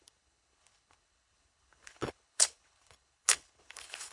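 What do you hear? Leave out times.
Glossy slime with glitter mixed in, kneaded and squeezed by hand, giving irregular sticky crackles and sharp pops of trapped air.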